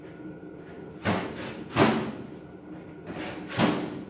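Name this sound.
metal cabinet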